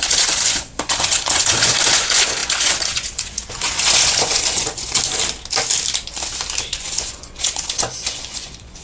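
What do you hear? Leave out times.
Foil wrappers of small chocolate bars crinkling and rustling as they are picked up and laid down by hand, in irregular crackles that thin out in the later part.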